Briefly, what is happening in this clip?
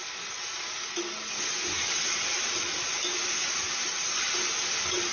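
Chopped onions, garlic and tomatoes sizzling in hot oil in a steel pan while being stirred with a metal spoon.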